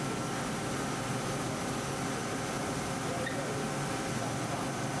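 OKK VP600 five-axis vertical machining center running: a steady mechanical whir with thin, even whines, as the spindle and end mill feed down toward the workpiece.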